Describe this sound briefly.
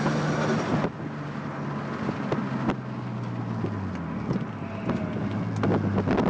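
Nissan Skyline R33 GTS-T's turbocharged RB25DET straight-six, tuned to about 360 bhp, heard from inside the cabin as the car drives and accelerates. The engine note climbs and falls several times, each climb cut off by a sudden drop in pitch at a gear change.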